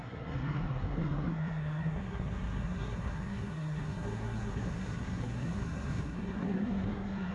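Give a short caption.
Off-road 4x4 vehicle driving with its engine running steadily, the engine note rising and falling as the throttle changes.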